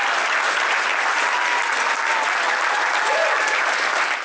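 Audience applauding, with some voices mixed into the crowd; it cuts off abruptly near the end.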